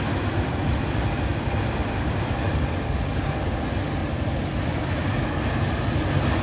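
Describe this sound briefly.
Trenord passenger train running across the iron truss bridge's rail deck, a steady rumble of wheels on the track.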